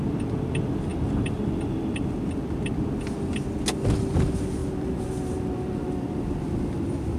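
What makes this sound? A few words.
car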